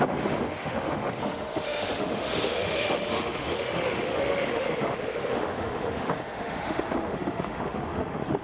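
American Airlines jet airliner passing low overhead on final approach to land, its engines running with a steady, dense jet noise.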